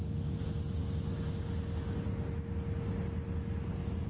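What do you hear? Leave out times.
Steady machinery drone on a factory trawler's fish-processing deck: a deep, unchanging hum with a single steady tone a little higher up.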